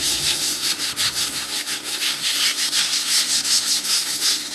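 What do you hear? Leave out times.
Fast, steady scraping strokes kept up almost without pause.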